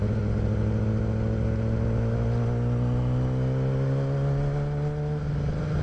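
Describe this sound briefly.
Kawasaki ZX-10R inline-four through a Graves race exhaust, running steadily.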